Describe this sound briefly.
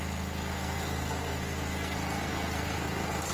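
Pégas 21-inch scroll saw running with a sanding band clamped in place of the blade, a steady hum with many tones.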